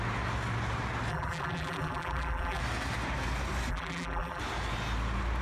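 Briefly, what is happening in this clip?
Steady noise of road traffic from a busy multi-lane city street below, cars passing in a continuous hum with a low rumble.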